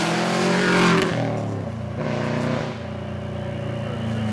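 Subaru Impreza rally car's flat-four engine revving hard as the car passes at speed on a gravel stage. It is loudest about a second in, then falls away as the car drives off.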